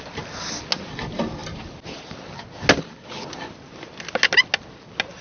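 Splitting firewood with a hatchet on a chopping block: one loud sharp wooden crack of the blade striking the wood, then a quick run of lighter wooden knocks and clatters about a second and a half later.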